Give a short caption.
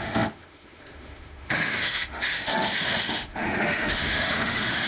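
Heavily distorted, effects-processed audio from a kids' TV channel logo.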